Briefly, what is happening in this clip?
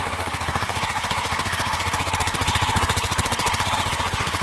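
2019 KTM 690 SMC R's single-cylinder engine idling right after start-up through its stock exhaust.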